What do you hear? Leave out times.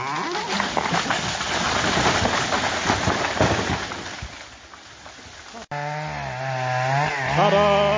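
Chainsaw cutting into a large walnut trunk, the engine working under load. After a break, the saw is revved up and down several times in quick throttle blips.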